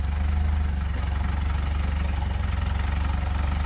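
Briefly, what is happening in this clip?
Lifted Jeep's engine running steadily at low revs as it rock-crawls up a ledge.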